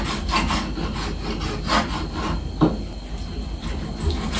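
Kitchen knife sawing through cooked chicken on a plastic cutting board, in repeated back-and-forth strokes. There are sharper knocks of the blade on the board about two seconds and about three seconds in.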